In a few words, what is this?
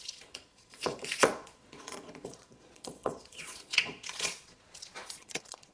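tape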